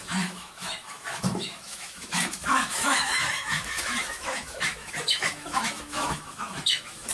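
Jack Russell terrier playing with a football: short low dog vocal sounds mixed with knocks and scuffles of the ball and paws.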